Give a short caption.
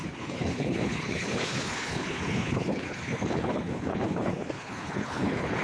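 Wind buffeting the microphone of a camera on a moving bicycle, over road traffic noise: an uneven, gusting rumble.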